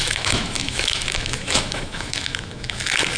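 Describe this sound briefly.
Plastic packaging wrap, bound with tape, crinkling and tearing as it is pulled apart by hand. A run of irregular crackles and rips.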